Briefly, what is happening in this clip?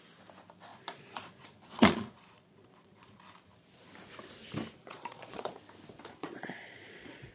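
Scattered clicks, knocks and rattles of an upright vacuum cleaner's plastic body, hose and handle being handled, with the motor not running.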